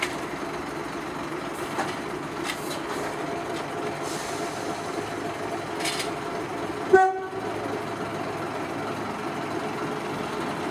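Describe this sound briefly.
Small diesel shunting locomotive running slowly with its engine at a steady hum, with a few light clanks.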